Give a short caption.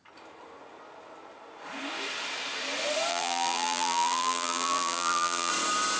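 Grizzly G0602 metal lathe spinning up on its VFD drive.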